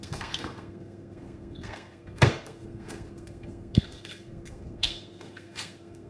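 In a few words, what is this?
dog claws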